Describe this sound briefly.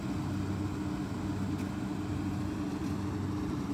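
Kubota DC-60 combine harvester running steadily while it cuts rice, a constant engine drone with a low hum that wavers slightly in strength. It is working through a patch where the rice is partly lodged (flattened).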